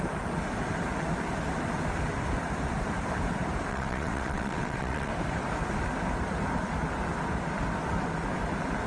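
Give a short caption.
Steady road noise of a car travelling at highway speed, heard from inside the vehicle, with wind rumbling on the microphone.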